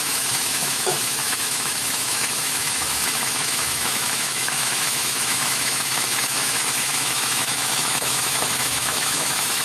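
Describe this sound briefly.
Stuffed squid sizzling in oil in a nonstick frying pan, a steady hiss throughout.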